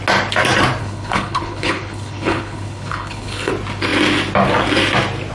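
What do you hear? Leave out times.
Mukbang eating sounds: a metal fork and spoon clinking and scraping on a plate of papaya salad, with chewing, in irregular bursts over a steady low hum.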